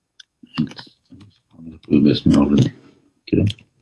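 Computer keyboard clicks as code is typed and pasted into a text editor, with a man's voice speaking quietly over most of it and saying "okay" near the end.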